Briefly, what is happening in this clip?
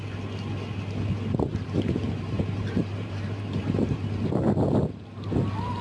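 Ducks and chickens feeding, with irregular short clicks and rustles as bills peck and dabble at food on a plastic tarp and in metal bowls, over a steady low hum.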